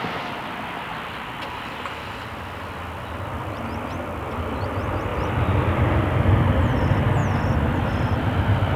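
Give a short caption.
Jet engines of an American Airlines Boeing 737-800 under power on the runway.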